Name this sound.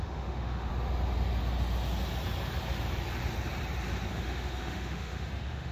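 outdoor ambience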